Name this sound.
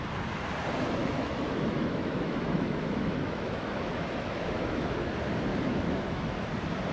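ocean waves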